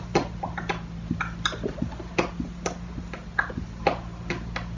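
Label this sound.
marker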